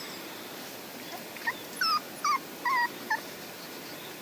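Six-week-old schipperke puppy whimpering: about five short, high whines in quick succession, starting a little under two seconds in.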